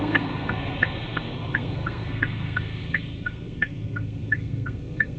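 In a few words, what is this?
turn signal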